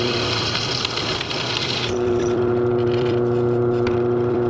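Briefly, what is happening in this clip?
Electric drill running at a steady pitch while boring holes through a metal mounting plate.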